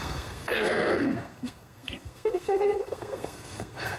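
A man's stifled laughter: a loud rush of breath about a second in, then short, broken, high-pitched giggles near the end.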